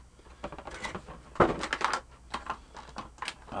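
Cardboard box and plastic packaging being handled as a figurine is unboxed: scattered light rustles and short clicks, with a sharper click about a third of the way in.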